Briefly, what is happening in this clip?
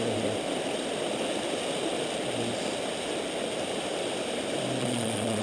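Steady rush of a river's fast current, with a few short, low hums at uneven intervals.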